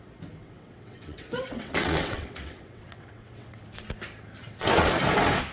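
A fox scrabbling through a wire crate into a plastic pet carrier as it is herded with a catch pole, wire and plastic rattling and scraping in two loud rushes, about one and a half seconds in and again near the end. A short rising squeal comes just before the first rush.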